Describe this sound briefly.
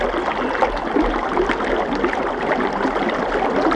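Shallow creek water running steadily over rocks, a continuous babbling trickle.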